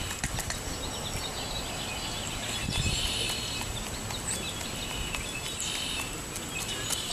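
Wild turkey pecking birdseed off asphalt close by, its beak striking the pavement in quick, irregular taps. Small birds chirp in the background.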